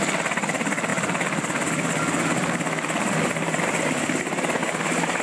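Sikorsky MH-60 Jayhawk helicopter lifting off, its twin turboshaft engines and rotors running at high power with a rapid, even rotor beat.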